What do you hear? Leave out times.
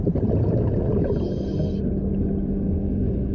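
Underwater sound beneath a ship's hull: a steady low machinery hum carried through the water, with bubbling from the divers' breathing now and then.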